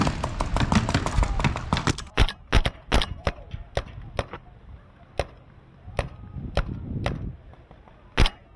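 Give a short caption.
Paintball markers firing.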